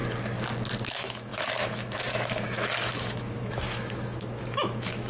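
Capuchin monkey rummaging in a plastic foraging toy for treats: irregular clicks, rattles and crinkling. A short squeak comes about five seconds in.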